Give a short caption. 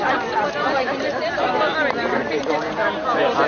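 Chatter of a small crowd: several people talking over one another at once, with no single voice standing out.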